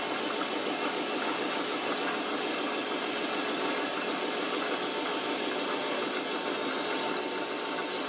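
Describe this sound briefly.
Metal lathe running steadily, its cutting tool taking a cut in the face of a spinning brass workpiece. The sound is a constant mechanical whir with a faint steady whine.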